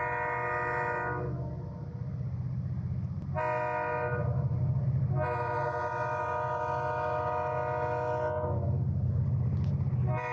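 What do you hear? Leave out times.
R.J. Corman freight train's diesel locomotive air horn sounding a series of long and short blasts, the warning for the grade crossing.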